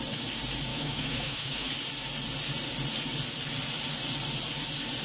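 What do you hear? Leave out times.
Tomato and chili sauce sizzling and steaming in a frying pan, with a little water already added.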